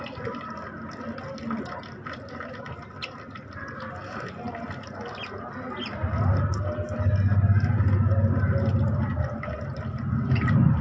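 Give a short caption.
Water dribbling from a garden hose into a budgerigar cage's bath dish, with budgerigars chirping now and then.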